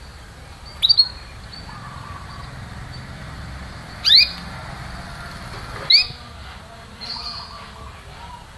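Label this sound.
canary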